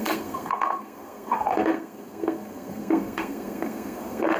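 Shele stone being bitten and chewed right at a lapel microphone: a string of sharp, dry crunches, with a quick run of them about one and a half seconds in and the loudest crunch near the end.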